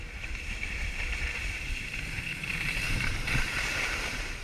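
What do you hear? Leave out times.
Skis sliding and hissing over packed snow during a downhill run, with wind rumbling on the microphone.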